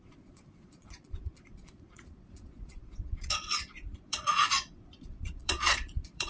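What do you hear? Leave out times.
Metal spoon clinking and scraping in a bowl of soup.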